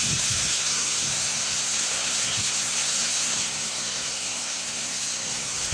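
Wind-driven shore ice piling up over an embankment, with broken ice blocks and slush grinding against each other in a steady hiss. Irregular low rumbles run underneath.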